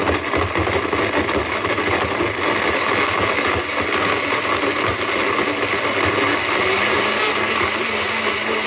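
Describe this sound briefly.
Blendtec blender running on a timed cycle, blending frozen kale, mango and banana in coconut milk: uneven.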